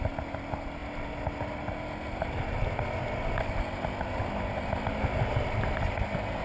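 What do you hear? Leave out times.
Motorcycle engine running at low, steady revs while riding on a gravel road, its note fading in and out, with tyre rumble and wind buffeting on the microphone. Frequent sharp clicks and ticks from gravel and the bike rattling over the rough surface.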